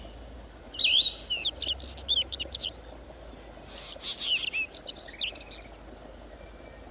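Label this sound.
songbird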